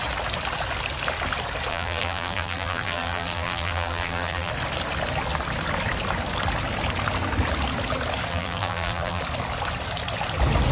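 Tiered garden fountain running: water trickling and splashing steadily from its bowls into the basin below. A low rumble comes in near the end.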